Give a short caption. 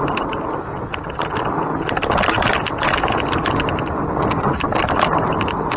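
Mountain bike riding over a rough trail: the bike rattles and knocks over bumps, with wind on the microphone.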